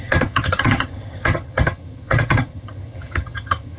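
Computer keyboard typing: a quick run of keystrokes in the first second, then single key presses spaced a few tenths of a second apart.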